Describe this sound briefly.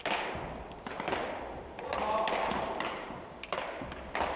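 Irregular sharp slaps and stamps from wushu athletes training, with hands striking feet and bodies and feet landing on the floor, echoing in a large hall.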